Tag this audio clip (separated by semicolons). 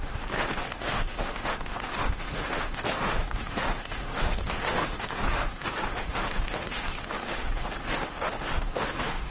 walk; gravel; people; path; steps; stones; walking